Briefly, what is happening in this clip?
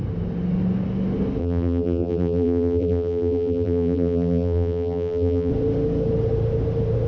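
Jet boat's 6.2-litre V8 running steadily at low revs.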